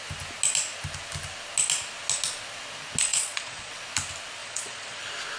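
A series of sharp clicks from a computer keyboard and mouse in use, several in quick pairs, spaced irregularly.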